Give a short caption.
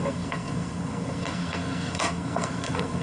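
Irregular small clicks and taps of a screwdriver working screws out of a laptop's plastic bottom case, with a few sharper ticks between them.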